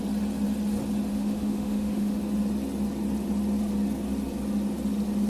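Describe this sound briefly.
A small motor humming steadily, with a soft hiss behind it.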